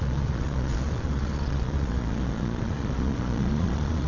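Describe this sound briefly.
Royal Enfield Classic 350's single-cylinder engine running as the motorcycle rides through city traffic, its low engine note mixed with road and wind noise.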